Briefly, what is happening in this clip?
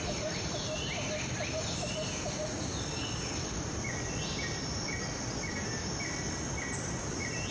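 A mountain stream running steadily over rocks, with birds calling: repeated short chirps and falling whistled notes.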